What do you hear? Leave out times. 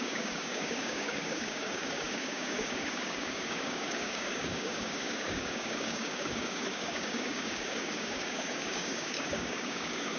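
Small moorland stream running steadily over rocks and shallow riffles.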